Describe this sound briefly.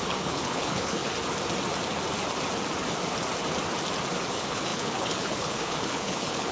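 Heavy rain falling steadily: an even hiss made of many small drop impacts.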